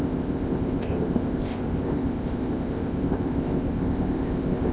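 Steady low rumble of a moving train, heard from inside the carriage.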